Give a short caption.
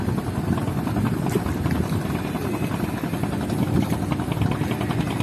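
An engine running steadily with a fast, even pulsing.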